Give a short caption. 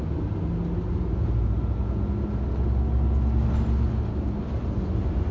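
City bus engine and road noise heard from inside the passenger cabin as a steady low rumble.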